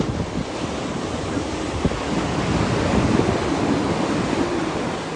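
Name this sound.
surf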